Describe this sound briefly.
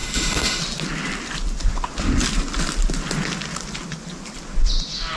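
Footsteps crunching through twigs and leaf litter on the forest floor.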